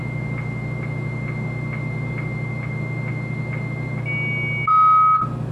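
Dial-up modem handshake heard over the modem's speaker. The answering modem's steady high answer tone clicks softly about twice a second. Just past three and a half seconds in, a slightly higher 300-baud carrier tone takes over, and about a second later a louder, lower calling-modem tone sounds for half a second before the speaker cuts off as the link is made.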